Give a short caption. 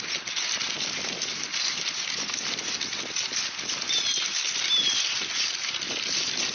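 mjbots quad A1 robot dog walking on grass.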